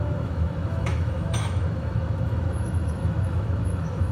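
Steady low roar of a glass studio's gas-fired furnace, with two sharp metallic clinks about half a second apart a little after a second in, as the blowpipe and hand tools meet the glassblower's bench.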